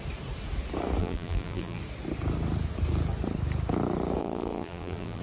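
Domestic cat purring close to the microphone, in two stretches about a second and a half and three and a half seconds in, while it rubs its fur against the phone.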